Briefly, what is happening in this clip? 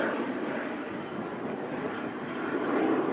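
A pair of BAC Strikemaster jets, each with a Rolls-Royce Viper turbojet, running in a steady jet roar.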